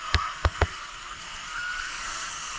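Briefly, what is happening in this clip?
Beach ambience: faint chatter of people on the sand over a steady background wash.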